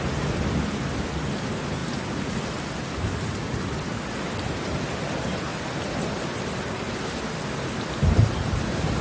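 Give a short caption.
Heavy rain falling on concrete pavement: a steady patter of raindrops on the wet surface.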